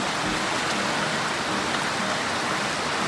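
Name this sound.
stream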